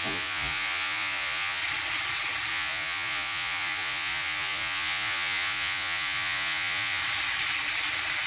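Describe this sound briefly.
Cherry tomatoes, zucchini and bell peppers sizzling steadily in oil in a frying pan over a gas flame.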